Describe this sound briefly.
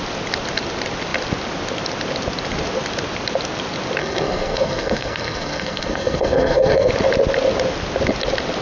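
Underwater sound picked up by a snorkeler's camera: a faint crackle of tiny clicks over a low hiss.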